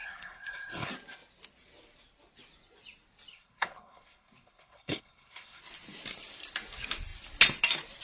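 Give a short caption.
Chickens clucking.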